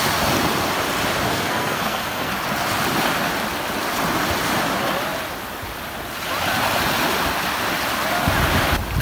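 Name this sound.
ocean waves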